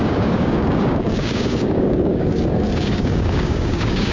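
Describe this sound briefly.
Sport motorcycle engine running steadily at highway speed, heavily buffeted by wind rushing over the helmet-mounted microphone.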